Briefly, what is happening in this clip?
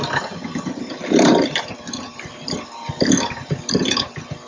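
Electric hand mixer beating cake batter in a glass bowl at a raised speed.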